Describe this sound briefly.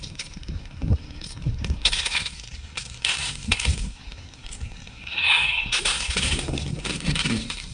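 Netafim MegaNet rotating impact sprinkler running: a string of short, irregular ticks from the rotating head.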